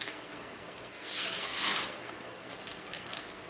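Dry spaghetti being handled and lowered into a pot of water: a rustle a little over a second in, then a few quick clicks of the stiff strands about three seconds in.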